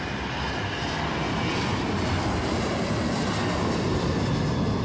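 Jet2 Boeing 737's engines at takeoff thrust as the airliner climbs out after lifting off: a loud, steady jet roar with deep rumble, swelling a little towards the middle.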